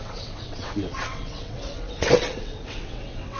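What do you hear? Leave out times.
Paper lining crinkling as it is pulled out of a hardened sand-and-cement vase casting.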